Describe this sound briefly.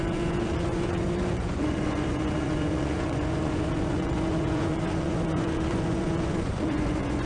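Aprilia RS 125's two-stroke single-cylinder engine under full-throttle acceleration.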